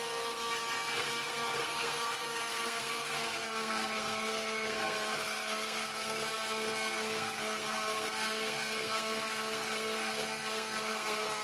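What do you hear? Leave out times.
Deko oscillating multi-tool running and cutting into a wood slab: a loud, steady buzzing whine.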